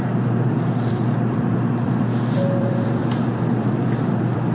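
Steady cabin noise inside an N700 series Shinkansen car at a station: a constant low hum under an even rush of noise, with a brief faint tone about halfway through.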